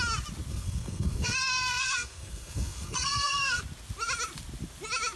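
Goats bleating: about five quavering bleats, the second and third the longest, with the last two short and fainter.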